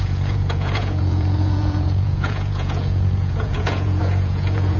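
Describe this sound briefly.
Takeuchi mini excavator's diesel engine running steadily under load while its bucket breaks up a masonry wall, with repeated knocks and cracks of masonry and debris falling. A steady higher whine comes and goes several times.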